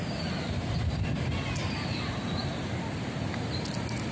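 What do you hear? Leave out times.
Outdoor park ambience.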